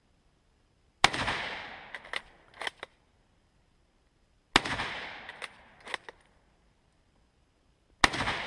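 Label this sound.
rifle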